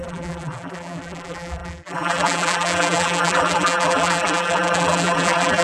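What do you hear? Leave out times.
Lamborghini Aventador's V12 engine revving, its pitch climbing and falling several times.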